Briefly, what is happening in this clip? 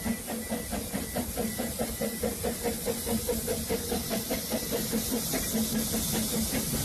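Narrow-gauge Double Fairlie 0-4-4-0T steam locomotive and its train running through a station with a steady rhythmic beat.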